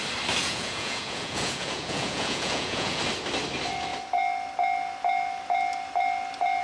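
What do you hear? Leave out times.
Long container freight train passing at speed, its wheels clattering over the rail joints in a fast, steady rhythm.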